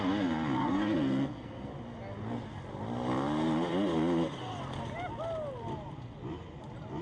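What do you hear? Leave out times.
Enduro dirt bike engines revving hard, their pitch climbing and dropping with throttle and gear changes as several bikes go past one after another.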